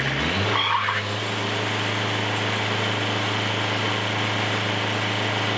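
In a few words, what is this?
sawmill engine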